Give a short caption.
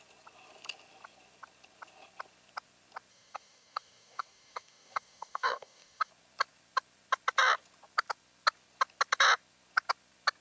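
Caged decoy red-legged partridge calling.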